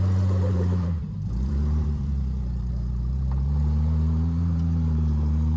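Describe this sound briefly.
Lifted Jeep Cherokee XJ's engine revving up and down over and over as it crawls up a rock ledge.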